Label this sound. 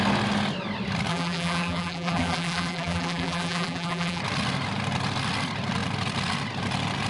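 pulling tractor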